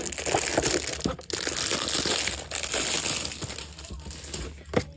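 Clear plastic wrapping crinkling and tearing as two cardboard boxes are pulled out of it. The crackling fades after about three and a half seconds, and there is a single knock near the end.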